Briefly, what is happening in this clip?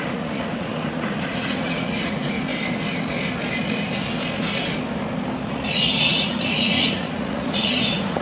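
Hand ratchet clicking in repeated short strokes, with pauses between them, as bolts are turned on a Kubota B1502 tractor's front axle gear housing. A few sharp metal clicks and a steady low hum run underneath.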